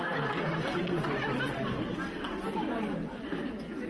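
Chatter of several voices talking at once in a large hall, loudest at first and growing quieter over the seconds.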